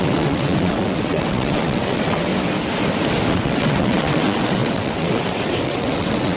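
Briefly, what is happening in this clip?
Sea waves washing and breaking against boulders, a steady surging rush of surf, with wind buffeting the microphone.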